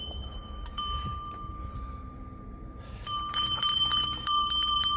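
An old rusty cast-iron dinner bell, rung by hand. One struck note rings on at first. Then from about three seconds in the clapper strikes it rapidly, about five times a second, and the rings overlap into a clanging peal.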